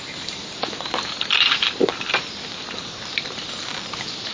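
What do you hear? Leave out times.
A man gulping down a lemon sour in swallows, heard as a string of short clicks.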